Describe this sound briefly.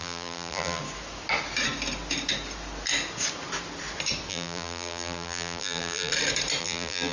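Scattered handling clicks and knocks while the spirit lamp is set under the cylinder.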